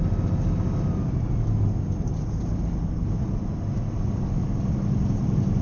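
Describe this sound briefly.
A truck's engine and tyre noise heard from inside the cab while it drives at steady speed, a constant low hum.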